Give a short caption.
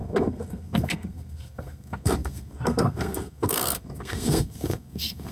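Hand ratchet with a socket on an extension turning a bolt in the car's floor.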